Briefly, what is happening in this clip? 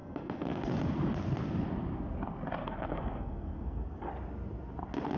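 Fireworks display.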